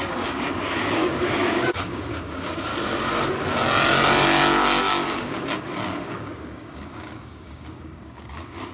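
Monster truck engine, a supercharged V8, revving hard. It swells to its loudest about three and a half to four and a half seconds in, then fades away.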